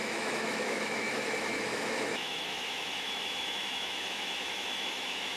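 Ninja countertop blender running, puréeing banana, mixed berries and juice into a smoothie. About two seconds in, its motor whine steps up to a higher pitch, and near the end the motor begins to wind down.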